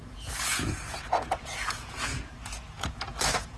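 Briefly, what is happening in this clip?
Sheets of card stock and a die-cut card panel being handled, slid and set down on a paper trimmer: rustling and sliding with several sharp taps.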